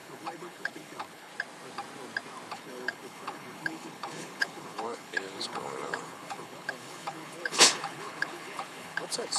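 A car's flasher relay clicking steadily in the cabin, about two to three clicks a second. A single sharp click about seven and a half seconds in is the loudest sound.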